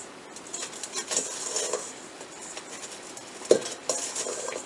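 Bath bomb mixture being scooped and packed into a round mold against a stainless steel mixing bowl: scattered scrapes and light taps, with one sharper knock of the mold on the bowl about two-thirds of the way through.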